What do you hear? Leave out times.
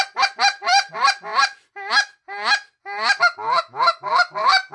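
Rapid run of buzz clucks blown on a Next Gen Mr. Big goose call: short, buzzy Canada goose clucks made with air pressure and no voice, on a higher-pitched call.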